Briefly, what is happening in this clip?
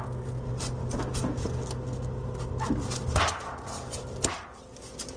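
Plastic crisper drawers and the cover panel inside a GE Profile refrigerator being handled and pulled loose, with repeated clicks, knocks and scrapes. Under them is a steady low hum from the refrigerator running, a unit that would not shut off because ice had built up on its evaporator coils.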